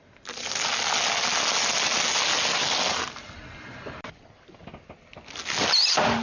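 A car tyre crushing a pile of popcorn on asphalt: a loud, dense crunching that lasts about three seconds. About six seconds in, a foil balloon is squashed under the tyre with a brief squeaky rush.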